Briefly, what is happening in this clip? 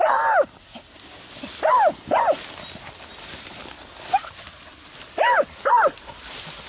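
Scent hounds giving voice while running a track.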